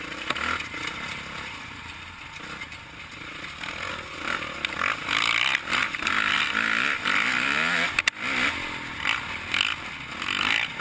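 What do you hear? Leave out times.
Dirt bike engine close to the microphone, revving up and down over and over as the bike rides a rough dirt trail, with a few sharp knocks along the way.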